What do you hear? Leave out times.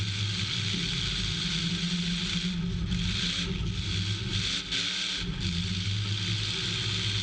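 Demolition-derby half-ton pickup's engine running loud, heard from inside its stripped cab: a steady engine drone with a few brief dips in level.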